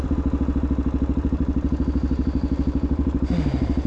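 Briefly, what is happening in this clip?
Suzuki DR-Z400SM's single-cylinder four-stroke engine running at low speed.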